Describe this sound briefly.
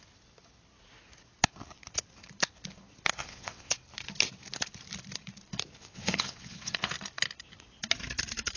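A flat metal blade cutting and shaving into bars of soap, the soap cracking and crumbling off in flakes with dense, crisp crackles.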